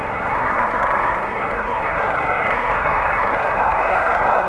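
Boeing 727's three Pratt & Whitney JT8D turbofan jet engines at takeoff power during the takeoff roll: a steady jet noise that grows gradually louder as the aircraft accelerates down the runway.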